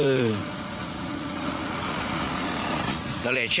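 A heavy semi-trailer truck's engine running steadily, a continuous hum between bursts of talk.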